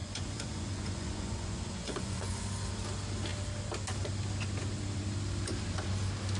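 A few light plastic clicks and knocks as a hand works at a wiring-harness connector in a car's engine bay, the clearest near the end, over a steady low hum.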